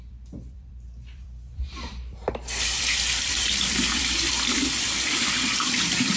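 Water starts running suddenly about two and a half seconds in and keeps flowing steadily from a tap, a loud even rush.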